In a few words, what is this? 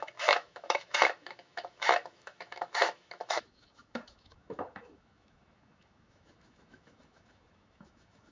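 metal parts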